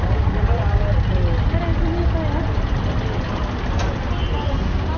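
Road traffic with a steady low rumble, and faint voices of people around. There is a single short tick about halfway through.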